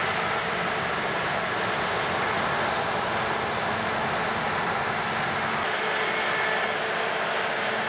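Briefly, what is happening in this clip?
New Holland combine harvester threshing rapeseed, with a John Deere tractor and transfer trailer running alongside: a steady machine drone with constant hum tones.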